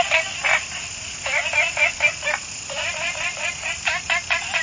青蛙阿婆家, Taomi Ln., Puli Township - Frog and Insect
In the bush, Frog calls, Insect sounds
Zoom H2n MS+XY
Nantou County, Puli Township, 桃米巷11-3號, 3 September 2015, 20:40